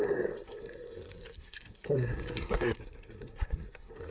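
Water gurgling and bubbling around an underwater camera, with two louder bursts, one at the start and one about two seconds in.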